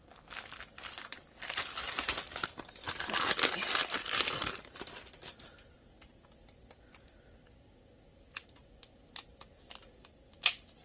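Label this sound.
plastic wrapping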